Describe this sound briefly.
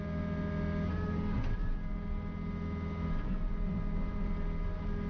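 Takeuchi excavator's diesel engine running steadily under load, heard from inside the cab, with the hydraulics working the boom and bucket against a concrete catch-basin box.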